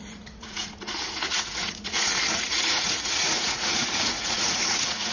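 Plastic packaging crinkling and rustling as a leather desk pad is unwrapped and unrolled, a scratchy crackle that grows louder about one and a half seconds in.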